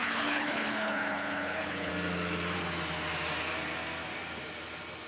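Two snowmobiles running at full throttle down a drag strip, their engines passing by with the pitch falling about two seconds in, then fading as they pull away.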